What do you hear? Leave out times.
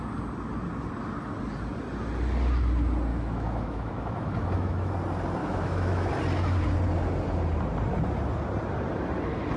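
Steady outdoor hum of distant road traffic.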